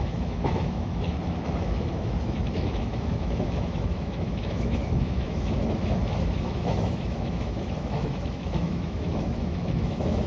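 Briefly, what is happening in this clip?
Running noise inside a 113 series electric train car moving at speed: a steady low rumble of wheels on rails, with occasional faint clicks.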